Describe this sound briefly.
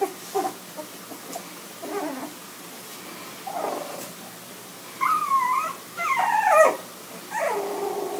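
Five-week-old Chinese Crested puppies whimpering and squeaking in short, scattered cries as they play and nurse.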